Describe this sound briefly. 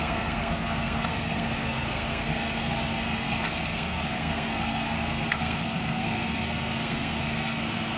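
Asphalt paver's diesel engine running steadily as it lays hot-mix bitumen, with a few light clicks over it.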